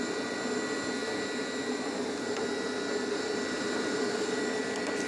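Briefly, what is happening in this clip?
Cable lift's machinery running with a steady drone and a thin high whine as the open gondola travels the volcano's shaft.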